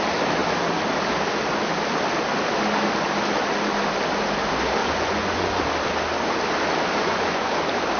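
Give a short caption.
Steady rushing of a river flowing over rocks.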